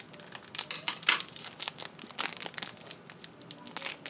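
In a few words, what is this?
foil sachet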